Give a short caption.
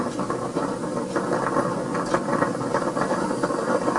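Methanol flame in an empty Sterno can, forced by air blown through a thin tube.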